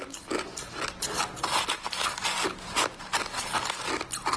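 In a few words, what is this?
ice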